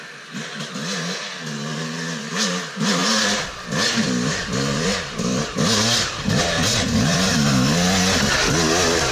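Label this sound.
dirt bike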